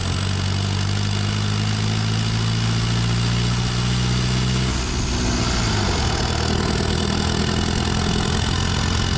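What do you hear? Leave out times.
Cummins 4BT 3.9 L four-cylinder turbo-diesel running under load on the road, its note climbing and dropping several times before holding steady. A thin high turbo whistle rises and falls above the engine.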